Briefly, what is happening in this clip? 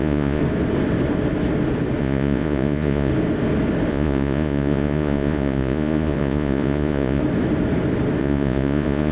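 Cabin noise of an Airbus A350-900 taxiing: a steady low rumble from its Rolls-Royce Trent XWB engines at taxi power and the rolling airframe, with a few faint steady hums.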